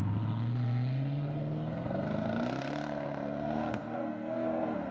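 Supercharged 5.4-litre V8 of a 2006 Mercedes CLS55 AMG, running through a custom exhaust, accelerating hard away. It is loud, and loudest at the start. The engine pitch climbs over about three seconds, holds, then drops back near the end as the car moves off.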